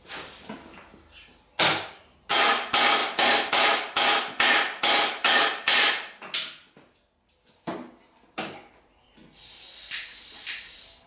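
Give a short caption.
Hammer blows on a steel go-kart frame, driving out a stuck part.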